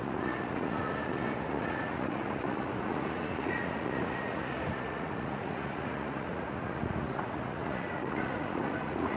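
Steady rushing and rumbling outdoor noise from high above the Bellagio fountain: its water jets spraying, blended with city traffic, with a few faint brief tones now and then.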